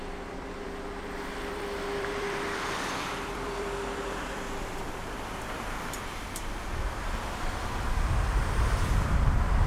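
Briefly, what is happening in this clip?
Car on the move: steady engine and road noise with a faint hum, growing steadily louder.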